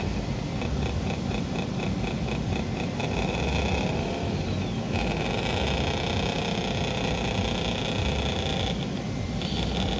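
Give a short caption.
Radio-controlled tipper truck driving over a sand track.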